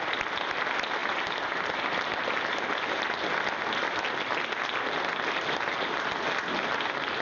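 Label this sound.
audience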